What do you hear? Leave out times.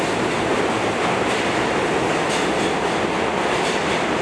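R68A New York City subway train pulling out of an underground station, its wheels and motors running steadily loud as the cars roll past on the rails.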